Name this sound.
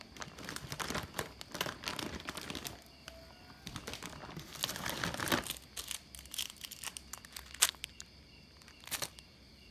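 plastic bag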